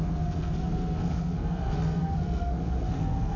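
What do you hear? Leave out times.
BMW E46 Compact rally car heard from inside its stripped cabin, engine running hard on a gravel stage.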